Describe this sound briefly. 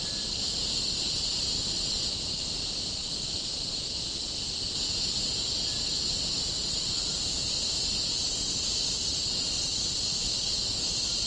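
Steady, high-pitched drone of a rainforest insect chorus, with a few faint, brief bird notes scattered through it.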